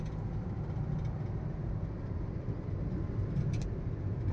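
Steady low rumble of road and engine noise inside a moving car's cabin at cruising speed.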